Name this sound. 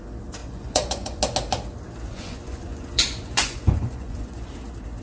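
kitchen utensils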